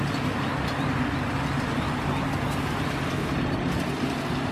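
Yanmar AW70V rice combine harvester running steadily while harvesting: its diesel engine and threshing machinery give an even, constant hum.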